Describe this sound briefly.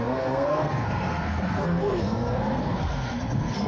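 Racing car engines revving hard and dropping back again and again as the cars are driven on the track, several rises overlapping.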